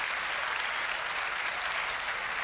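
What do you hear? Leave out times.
Arena audience applauding steadily, with a brief call or whoop or two over the clapping.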